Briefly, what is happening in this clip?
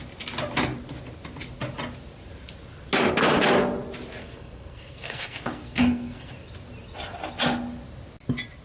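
Wrenches clinking and scraping on the brass flare nuts of a mini-split heat pump's refrigerant line connections as they are tightened: irregular metallic clicks and knocks with a few longer scraping noises.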